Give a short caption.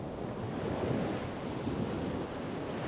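Heavy ocean surf and wind.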